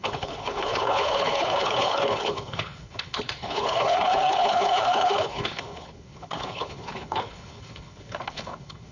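Domestic electric sewing machine running a straight stitch through heavy pant fabric, stitching in the ditch of a seam. It runs in two spells of about two seconds each with a short stop between, then gives a few short clicks and brief bursts near the end.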